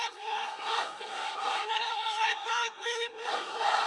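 Men's voices chanting or calling out together, loud and pitched high, carried over a public-address system. The held calls are broken by two short gaps.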